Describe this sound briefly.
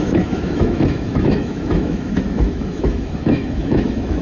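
Steam-hauled passenger train rolling past and away.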